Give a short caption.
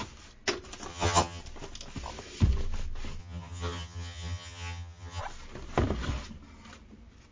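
A cardboard shipping case is opened and unpacked, with tape tearing and cardboard rubbing and scraping. Scattered knocks and a few dull thumps come as the boxes inside are handled.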